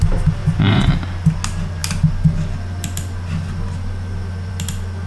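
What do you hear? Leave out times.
A handful of irregular computer mouse and keyboard clicks over a faint, low, steady hum.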